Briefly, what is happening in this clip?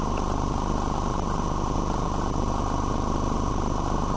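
A steady, unchanging machine hum with a constant high whine over it, no starts or stops.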